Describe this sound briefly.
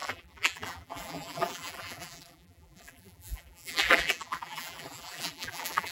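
Pages of a hardcover picture book being turned by hand: a series of faint paper rustles and swishes with small handling clicks.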